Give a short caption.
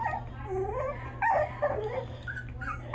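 Five-week-old puppy giving a string of short, high whimpers and yips while it plays with its mother.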